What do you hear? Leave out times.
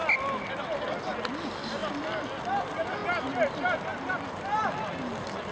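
Scattered shouts and calls from rugby players and onlookers over a steady outdoor background of voices.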